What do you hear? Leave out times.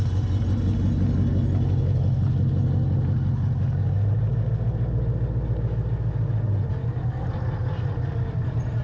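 Radio-controlled car driving across asphalt, its motor and tyres heard close up from the camera mounted on it. The rumble is steady.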